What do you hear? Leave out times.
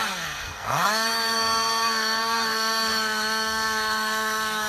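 Chainsaw running at full throttle while cutting into the trunk of a dead tree.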